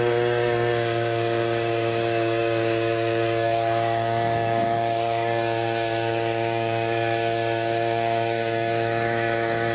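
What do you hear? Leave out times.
Small homemade outboard motor's engine running steadily under way, pushing an inflatable boat.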